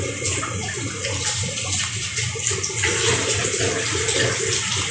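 Water running and splashing steadily, as from a tap, while cabbage leaves are handled in a metal colander.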